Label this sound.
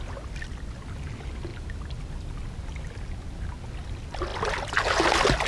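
fish splashing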